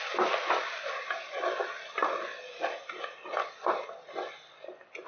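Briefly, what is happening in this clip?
A wooden spatula stirring a thick masala paste in a stainless steel pressure cooker, with repeated scrapes and knocks against the pot.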